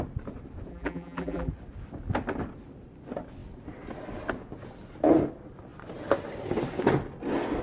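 Hands handling collectible-figure packaging: scattered, irregular knocks and taps, with rubbing and scraping. The loudest knock comes about five seconds in, and the rubbing thickens near the end.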